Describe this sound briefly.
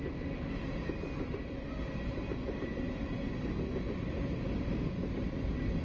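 Freight train of coal hopper cars rolling past at speed: a steady rumble and roar of steel wheels on the rails, with a faint steady high-pitched tone over it.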